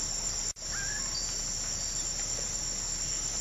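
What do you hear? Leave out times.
Steady high-pitched chorus of insects, with a few faint short bird chirps.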